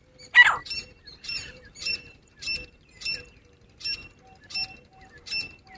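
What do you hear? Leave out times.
Grey francolin calling.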